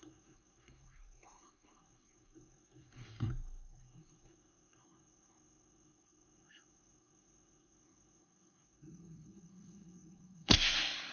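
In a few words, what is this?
gunshot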